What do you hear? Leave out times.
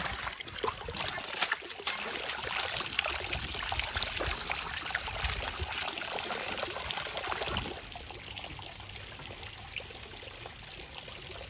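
Running water splashing and trickling over a bunch of fresh green herbs as they are rinsed by hand.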